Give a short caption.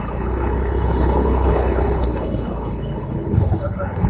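Motorcycle engine running under way as the bike rides along the road, a steady low engine note with wind and road hiss.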